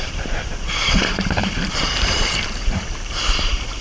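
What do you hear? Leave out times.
Water splashing and sloshing close to the microphone as a swimmer strokes through a river pool.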